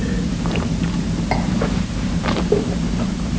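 A mouthful of wine being sipped and worked around the mouth in a wine tasting, heard as faint, scattered wet mouth clicks. A steady low hum runs under it.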